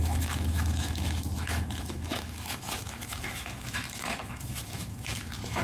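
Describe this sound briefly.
Packaging crinkling and tearing during an unboxing.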